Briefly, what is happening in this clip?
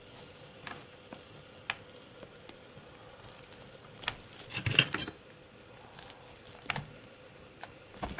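A fork scraping and tapping on a plastic serving tray while hands tear into a roasted stuffed rib roast and dig out its rice filling.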